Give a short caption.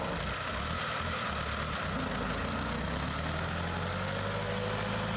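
Tractor engine running steadily under load as it pulls a plough and harrow through the soil.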